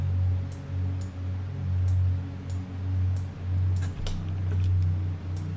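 Computer mouse clicking, about two sharp clicks a second, some in quick pairs, as sculpt strokes are made. A low hum swells and fades underneath.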